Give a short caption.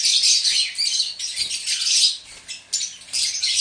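A flock of caged Fischer's lovebirds chattering, a dense unbroken stream of shrill, high chirps that thins briefly a few times.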